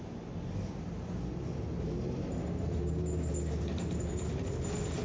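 Inside a New Flyer XN40 compressed-natural-gas city bus pulling away: the engine grows louder and rises in pitch over the first few seconds as the bus accelerates, with road noise underneath.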